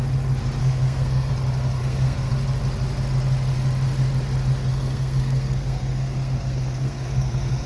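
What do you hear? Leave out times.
Modified 2007 Dodge Charger HEMI V8, fitted with a cold-air intake and a 90 mm aftermarket throttle body, idling steadily with no revving.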